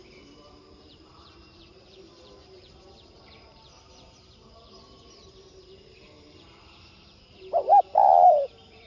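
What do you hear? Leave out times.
Spotted dove cooing.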